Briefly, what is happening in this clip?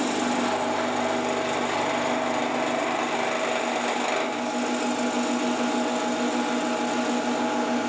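Milling machine spindle running with an end mill cutting a flat on a metal part, a steady grinding machining noise over the motor's hum.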